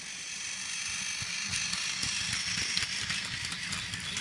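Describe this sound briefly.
Battery-powered motorized toy Thomas the Tank Engine running on plastic track, pulling a line of seven cars. The steady motor and wheel noise grows louder as the train passes close.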